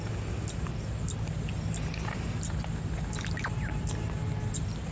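Outdoor ambience: a steady low hum with scattered short, high-pitched chirps.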